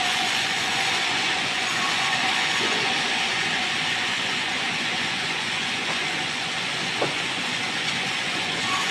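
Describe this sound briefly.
Sawmill band saw cutting lengthwise through a merbau log: a steady whine from the running blade over the hiss of the cut.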